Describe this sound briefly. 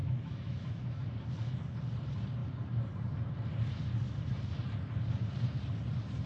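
NSWGR AD60-class Beyer Garratt steam locomotive 6029 working a train.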